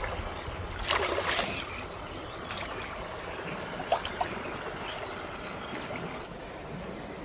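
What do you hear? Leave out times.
Calm sea water lapping and trickling against shoreline rocks.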